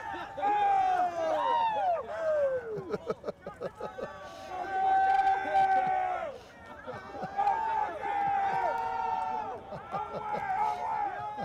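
A group of football players shouting and cheering together, voices overlapping, with several long drawn-out yells, the longest a little past the middle.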